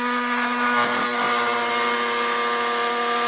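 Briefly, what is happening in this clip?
Cordless oscillating multi-tool running at speed, its blade cutting into a carpeted boot trim panel.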